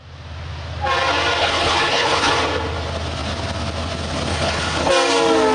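Diesel locomotive air horn sounding a chord of several notes in two long blasts, the first about a second in and the second, louder one about five seconds in, over a low engine rumble that fades in at the start and drops away as the second blast begins.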